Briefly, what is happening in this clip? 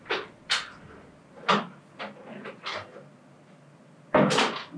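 A young woman crying: a run of short, sharp sobbing breaths and sniffles, with a wooden door being shut as someone leaves the room.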